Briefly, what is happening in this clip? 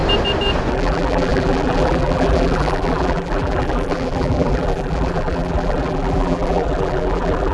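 Motorcycle on the move, with heavy wind noise buffeting a helmet-mounted camera.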